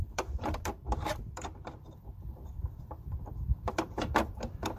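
Steel wrench clicking and clinking against the bolts of a garden tractor's throttle-control panel as they are worked loose, in two quick clusters of taps, one about a second in and one near the end.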